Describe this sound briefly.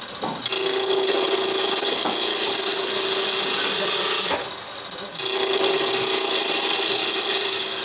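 Hand-held turning tool cutting a spinning wooden spindle on a Powermatic PM2014 wood lathe: a loud scraping hiss of wood being cut.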